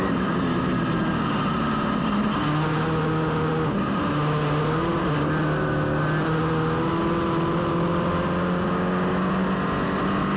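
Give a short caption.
Northeast dirt modified's V8 engine racing flat out, heard from inside the car. The revs climb and drop again and again as it accelerates down the straights and lifts for the turns.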